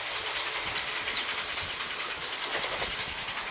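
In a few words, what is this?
passenger train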